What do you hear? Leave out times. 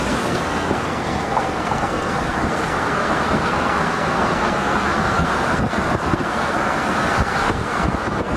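Steady road and wind noise heard from inside a moving car: an even rushing that holds at the same level throughout.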